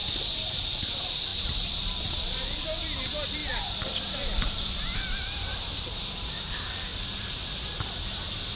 Next to the tennis court, Cicada cry